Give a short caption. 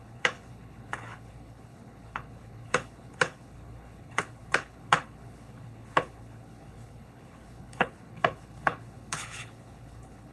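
Kitchen knife cutting through a mango and knocking on a plastic cutting board: about a dozen sharp knocks at irregular intervals while the fruit is cubed.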